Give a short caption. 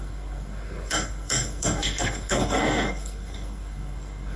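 Knife and fork on a ceramic plate while a cooked pork knuckle is cut.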